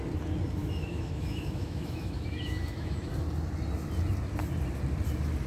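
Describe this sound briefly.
Outdoor ambience.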